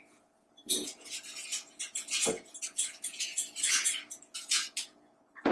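A spoon scraping and tapping against a cup in a quick, irregular run of short scrapes and clicks as food is spooned in and shaken off.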